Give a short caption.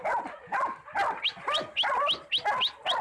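Young hog dogs barking at a hog, holding it at bay.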